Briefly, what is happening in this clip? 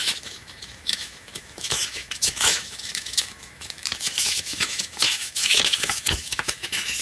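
Pages of a small folded paper user manual being flipped and handled.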